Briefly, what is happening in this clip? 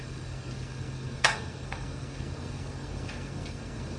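Scattered faint metallic clicks and ticks of a Phillips screwdriver turning a fender bolt out of a bicycle's fork dropout.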